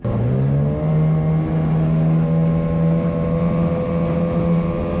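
Outboard motor on a small aluminium tinny running under power. It rises in pitch over the first second, then holds a steady drone over the hiss of water and wind.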